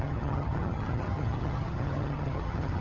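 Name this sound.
traffic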